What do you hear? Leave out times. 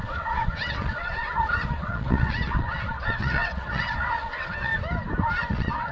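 A dense chorus of snow goose calls: many high, yelping honks overlapping without a break, over a low, uneven rumble.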